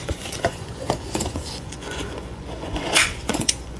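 Nail-stamping tools clicking and tapping: a plastic scraper card and a clear stamper knocking against a metal stamping plate, a string of small separate clicks with one louder click about three seconds in.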